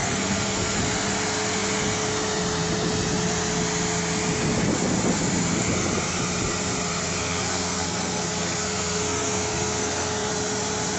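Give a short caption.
Diesel engine of a tracked tractor running steadily under load while pulling a trencher through soil.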